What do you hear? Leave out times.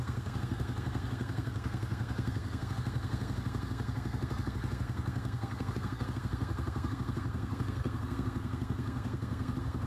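Honda air-cooled single-cylinder motorcycle engine idling steadily through a chrome aftermarket muffler.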